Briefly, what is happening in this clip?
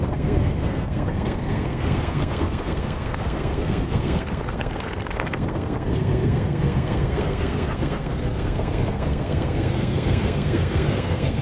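Steady running rumble of a moving train, heard from an open door or window, with wind buffeting the microphone.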